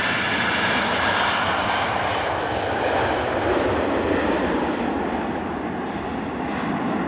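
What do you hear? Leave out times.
Boeing 737-800's CFM56-7B jet engines at takeoff thrust during the takeoff roll and climb-out.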